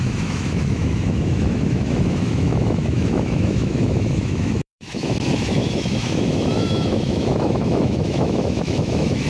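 Wind buffeting the microphone over small waves washing onto a sandy shore, a steady rumbling noise. The sound drops out completely for a moment about four and a half seconds in, then carries on.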